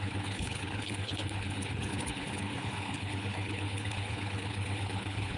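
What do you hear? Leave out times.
Steady low hum.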